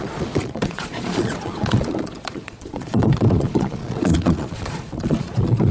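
Irregular knocks and scrapes on a plastic sit-on-top kayak as it is pushed off the bank into weedy shallows and boarded, the loudest knock about four seconds in.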